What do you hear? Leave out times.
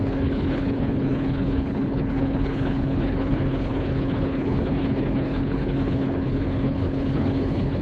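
Motorboat engine running at a steady speed, a constant hum with one strong unchanging tone, over the rush of water past the hull.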